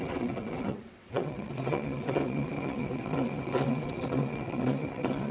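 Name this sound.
bat roller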